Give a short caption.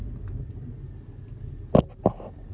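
A steady low rumble.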